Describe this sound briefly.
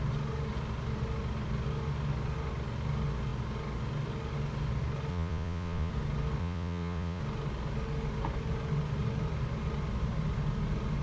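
Steady machine hum with a low drone and a fainter, higher steady tone, unbroken throughout.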